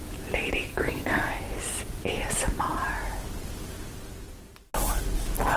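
A woman whispering softly, with a brief drop to silence about five seconds in before the whispering resumes.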